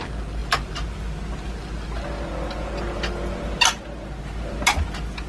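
Four sharp clicks spread over a few seconds, the loudest about three and a half seconds in, over a low steady hum.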